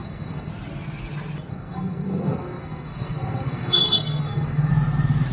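Street traffic: a steady low engine rumble from passing vehicles, growing louder in the second half.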